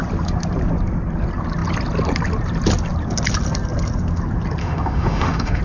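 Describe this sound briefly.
Steady low hum of a boat's motor running, with scattered light clicks and taps as a quillback is unhooked in a landing net on the deck.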